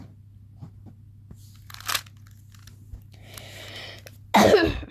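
A smart puzzle cube being turned by hand to set up a case: faint plastic scrapes, then one loud half-second burst of turning noise near the end.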